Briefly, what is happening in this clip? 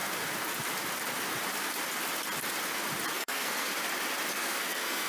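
Heavy rain falling steadily, with a few sharper ticks.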